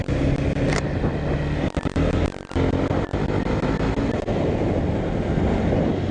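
Mahindra Mojo's 295 cc single-cylinder engine running under way, its exhaust note loud with the dB killer fitted, with a brief drop about two and a half seconds in.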